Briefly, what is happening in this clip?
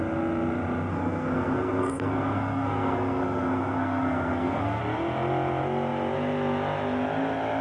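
Supercharged engine of a super modified 4x4 pulling truck running hard under load as it pulls the sled, its pitch rising and falling through the pull.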